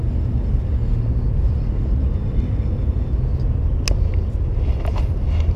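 A steady low rumble, with a few sharp clicks about four seconds in and again near the end as a baitcasting rod and reel are handled.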